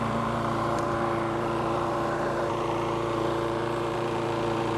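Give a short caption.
Walk-behind gasoline lawn mower engine running steadily at a constant speed.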